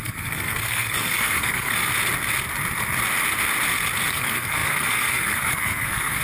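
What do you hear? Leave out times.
Aircraft engine and slipstream noise at an open jump door.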